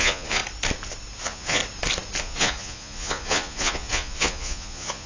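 A tarot deck shuffled by hand, a quick irregular run of card slaps and flicks as the split deck is worked back together.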